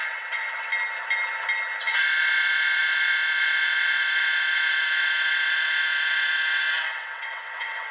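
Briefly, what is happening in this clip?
Sound decoder of an HO scale FM H16-44 model diesel locomotive playing its Fairbanks-Morse opposed-piston diesel running steadily. The multi-chime air horn sounds the grade-crossing signal: two long blasts, one short.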